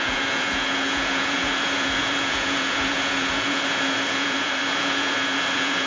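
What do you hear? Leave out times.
Vacuum motor beneath a rug-washing table spinning up with a rising whine, running steady as it draws the rinse water down through the soaked rug.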